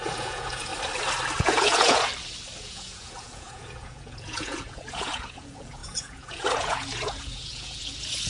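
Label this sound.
ocean waves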